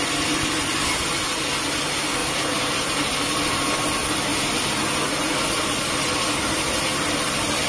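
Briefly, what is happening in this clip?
Band sawmill running, its blade sawing lengthwise through a teak log in a steady, unbroken noise with a constant low hum underneath.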